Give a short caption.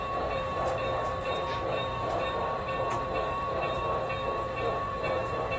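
Model railroad passenger train running on the layout.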